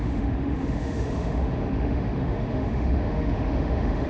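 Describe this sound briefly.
Jeep Grand Cherokee's air suspension lowering the parked vehicle: a steady low rumble in the cabin.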